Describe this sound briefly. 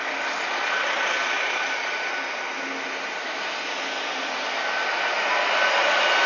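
GWR Intercity Express Train moving slowly along the platform.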